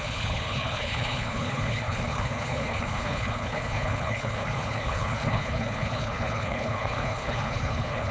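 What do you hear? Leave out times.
Rushing air of a wingsuit flight buffeting the GoPro's microphone.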